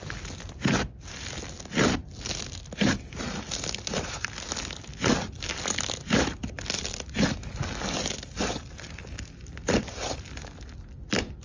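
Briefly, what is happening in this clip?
Hands squeezing, stretching and tearing fluffy slime: irregular sticky crackles and sharp little pops.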